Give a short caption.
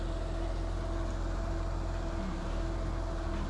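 Steady motor hum at one unchanging pitch over a constant low rumble.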